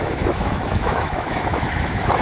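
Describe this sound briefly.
Choppy bay waves breaking and washing up a sandy beach, with strong wind buffeting the microphone.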